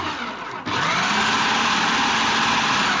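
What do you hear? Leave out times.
Idealife IL-222 electric food processor motor chopping beef and seasonings into meatball paste.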